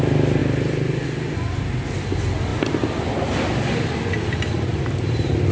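A motor vehicle engine running nearby, a steady low hum that is strongest at the start and eases off about a second in.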